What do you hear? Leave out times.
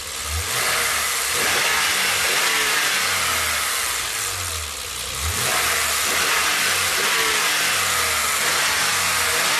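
BMW M20B20 inline-six engine, freshly rebuilt with a new camshaft, running with its speed rising and falling again and again.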